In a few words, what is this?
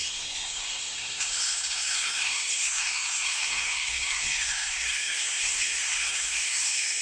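power tool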